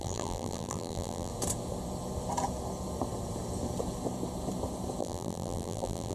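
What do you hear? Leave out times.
Low, noisy rumble of the approaching double-headed steam locomotives, C11 325 and C12 66, working.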